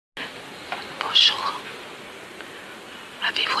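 Whispered speech over a low steady hiss, after a brief dropout at the very start: a short whisper about one and a half seconds in, then a woman starting to whisper 'Un message, s'il vous plaît' near the end.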